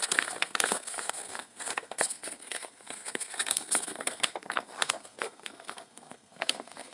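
A folded paper pamphlet being unfolded by hand, its paper crinkling and rustling in a run of quick crackles that thin out near the end.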